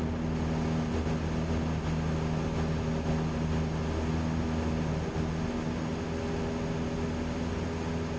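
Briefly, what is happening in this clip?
Single-engine piston airplane's engine and propeller droning steadily at cruise power, heard inside the cockpit.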